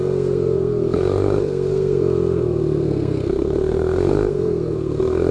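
Small 50cc pit bike engine running at a steady part throttle while being ridden, its pitch rising and dipping slightly with the throttle, with a few brief knocks.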